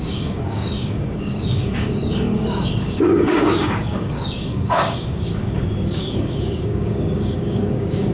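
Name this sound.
rooster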